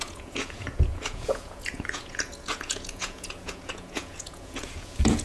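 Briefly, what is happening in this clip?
Close-miked mouth sounds of a person eating.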